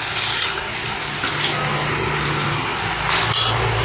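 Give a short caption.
Chopped onion, peanuts, green chillies and curry leaves sizzling in hot oil in a kadhai, a steady hiss with a few short, sharp crackles.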